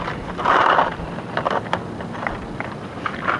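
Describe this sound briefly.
Scattered sharp clicks and light knocks.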